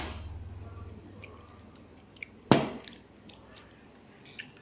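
Table noises while eating: a rustling swish at the start that fades over about a second, then one sharp knock, as of a plate or bottle on the table, about halfway through, with a few faint clicks.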